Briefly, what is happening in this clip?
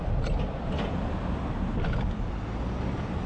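City street traffic heard from a moving bicycle: a steady rush of road noise.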